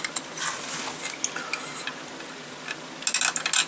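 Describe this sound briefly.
Small clicks and taps of metal tweezers and a small part against a metal model chassis as the part is worked into place.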